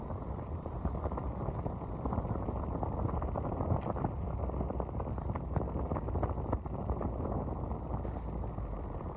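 Car driving, heard as a steady low rumble of road and engine noise with many small knocks and rattles, and one sharper click about three and a half seconds in.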